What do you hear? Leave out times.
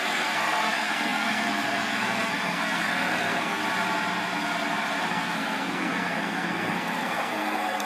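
Homemade 12-inch flat lap running: a 1/2 HP Leeson motor turning a steel disc through a pulley reduction, a steady motor whir with a hum under it and hiss on top.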